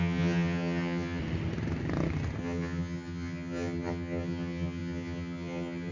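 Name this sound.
motorcycle engine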